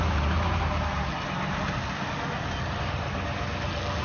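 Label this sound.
truck engine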